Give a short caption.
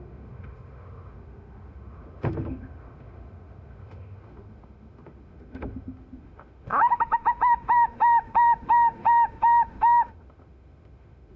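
Zebra dove (silver perkutut) cooing.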